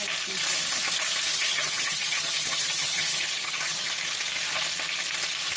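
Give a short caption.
Chicken pieces frying in a little olive oil in a stainless steel pot: a steady sizzle full of small crackles and pops.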